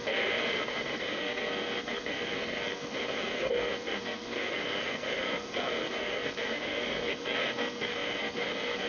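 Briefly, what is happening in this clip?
Electric hair clippers buzzing steadily as they shave close along the neck and jaw.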